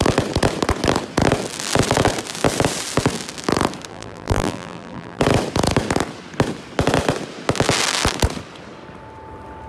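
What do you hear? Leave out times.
Consumer fireworks going off in rapid succession: a fast, irregular string of bangs, pops and crackles from ground fountains and aerial bursts.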